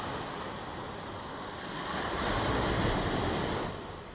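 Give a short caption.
Ocean surf washing onto a beach, with some wind on the microphone.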